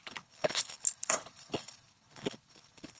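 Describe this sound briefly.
Dice clattering into a padded leather dice tray, between stretches of a marker scribbling on paper and taps on calculator keys, played fast-forward.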